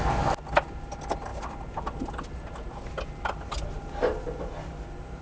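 Scattered light metallic clicks and knocks as a steel hold-down clamp, its T-slot nut and clamping screw are fitted onto the slotted aluminium bed of a CNC milling machine.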